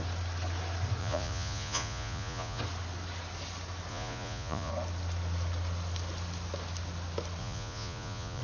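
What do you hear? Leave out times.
Sambal stingray frying in a pan, a steady sizzle with scattered clicks from stirring.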